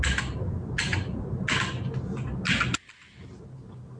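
Computer keyboard keys being pressed: a few separate keystrokes about a second apart while a line of code is edited. The sound cuts out to silence about three seconds in.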